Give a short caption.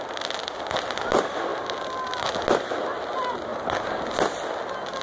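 Fireworks going off: about ten sharp bangs from aerial shells bursting at irregular intervals.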